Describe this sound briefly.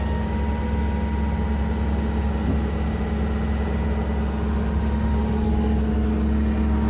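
Diesel engine of a Mecalac 6MCR compact excavator idling steadily.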